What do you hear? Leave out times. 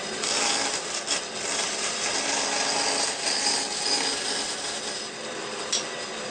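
Band saw cutting through a thick glued-up wooden panel as it is fed along a cut line. The cutting noise keeps going but swells in several louder stretches, with one sharp tick late on.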